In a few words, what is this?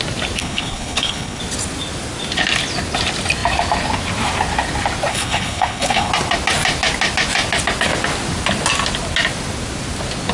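stirring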